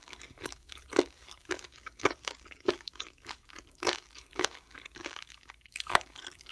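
Close-miked chewing of raw sturgeon sashimi: sharp, wet crunches come about twice a second, unevenly spaced.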